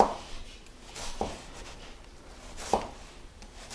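Hedley & Bennett chef's knife dicing an onion on a bamboo cutting board. The blade knocks on the board four times, about every second and a half, with fainter slicing strokes through the onion between the knocks. The knife is slicing through easily, a sign of a sharp edge.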